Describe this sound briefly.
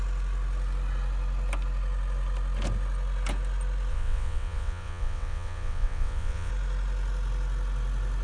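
A diesel engine idling steadily, a low, even drone, from the Bobcat S590 skid steer that is already running while the excavator waits to be cold-started. A few sharp clicks and knocks from inside the cab cut across it.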